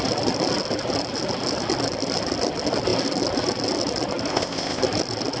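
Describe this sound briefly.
Road bike riding at speed on smooth tarmac, its drivetrain and tyres heard as a steady mechanical noise through a handlebar-mounted camera.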